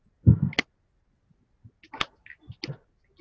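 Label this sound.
crackling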